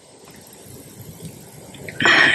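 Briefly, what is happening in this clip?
Drinking from a plastic water bottle.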